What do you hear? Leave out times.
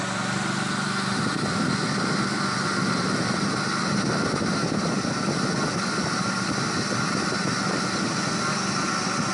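Small engine of the cable-installation equipment running steadily at one speed.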